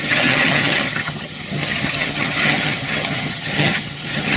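Boiled crawfish, with corn and potatoes, pouring out of a tipped ice chest onto a plastic-covered table: a rattling, rustling cascade of shells that swells in waves, with a couple of heavier thumps near the end.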